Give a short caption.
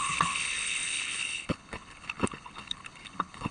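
Scuba diver breathing through a regulator underwater. Drawn-out inhalations through the regulator alternate with louder bursts of exhaled bubbles, over several breaths.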